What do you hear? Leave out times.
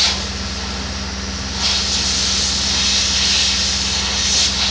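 Compressed-air blow gun hissing in bursts as chaff and debris are blown off a combine.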